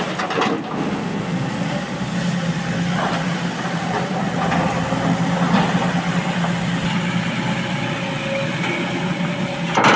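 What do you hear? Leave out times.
Heavy diesel engine of a Sany crawler excavator running steadily under load, with three loud clattering crashes of broken rock dumped from the bucket into a steel dump-truck bed.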